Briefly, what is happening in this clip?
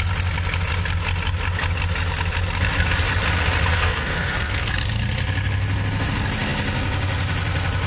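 Engine of a re-powered John Deere tractor running steadily at low speed as the tractor is driven.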